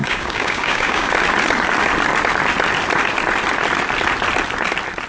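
A crowd applauding: many dense, irregular hand claps that swell up quickly, hold steady, and fade away near the end.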